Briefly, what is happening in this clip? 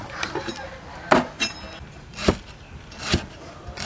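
Cleaver slicing through lemongrass stalks onto a wooden chopping board.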